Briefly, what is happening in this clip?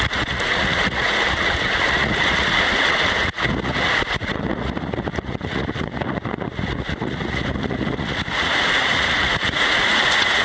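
Strong wind blowing over the microphone, with water rushing and splashing along the hull of a small sailboat heeled hard in a gusty blow.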